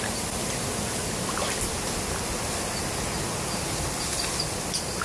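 Steady, low outdoor background noise with a few faint clicks, a small cluster of them near the end.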